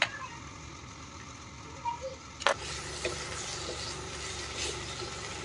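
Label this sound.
knife chopping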